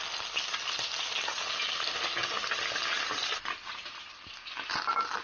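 Shingi (stinging catfish) frying in hot mustard oil in a kadai, with a steady sizzle. The sizzle drops just before 3.5 s in as the fish are lifted out of the oil. About 4.5 s in there is a brief, louder scraping clatter as the spatula slides them out of the kadai onto a plate.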